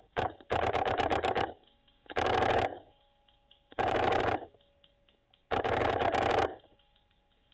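Paintball marker firing close up: a single shot, then four rapid strings of shots at about ten a second, each lasting half a second to a second.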